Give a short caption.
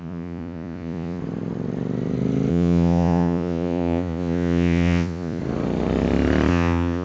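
Motorcycle engines revving in traffic.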